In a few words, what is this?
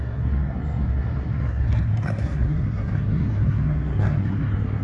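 ambient rumble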